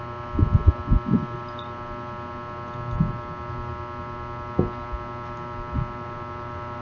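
Steady electrical hum made of several fixed pitches, with a few soft low bumps, a cluster of them about half a second in and single ones later.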